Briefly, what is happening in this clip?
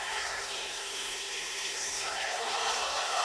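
Hot air brush hair dryer, a duplicate of the Revlon One-Step, blowing steadily while styling hair. Its sound dulls and picks up again a few times.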